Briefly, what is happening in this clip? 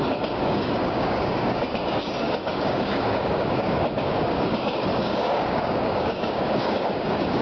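Autorack cars of a fast CSX freight train rolling past close by: a steady, loud rumble of steel wheels on rail, with scattered clicks as the wheels pass over the rail joints.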